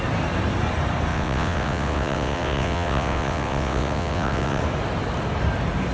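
Shopping-mall ambience: indistinct crowd chatter over a steady low rumble, with no single sound standing out.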